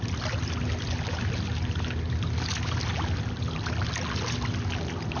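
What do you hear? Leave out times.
Steady low drone of a boat engine out on the water, with small waves lapping and trickling against the shore rocks.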